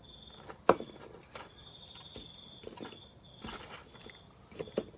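Light clicks of multimeter test probes touching the metal terminals of a fuse box during a continuity check, with a faint high beep coming and going in short pieces between them.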